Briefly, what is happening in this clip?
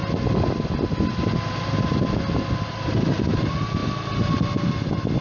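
The bucket truck's 6.7-litre straight-six turbo diesel running.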